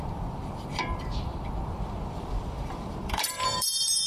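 A flathead screwdriver prying at the front retaining spring of a BMW F30 sliding brake caliper, with a low scraping rumble and a couple of clicks. About three and a half seconds in comes a sudden metallic clang with ringing as the spring snaps free.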